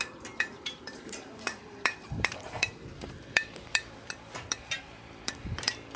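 Mason's hammer knocking and chipping a fired clay brick held in the hand: rapid, irregular sharp clinks, several a second, with two duller thumps.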